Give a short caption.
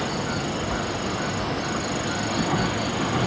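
Insects trilling and chirping.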